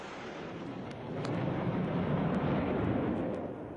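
Military aircraft flying over in formation: a steady rushing engine noise that swells to its loudest about two and a half seconds in, then eases off.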